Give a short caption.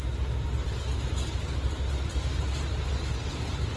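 KTMB Class 26 diesel locomotive hauling a train of flatbed freight wagons away.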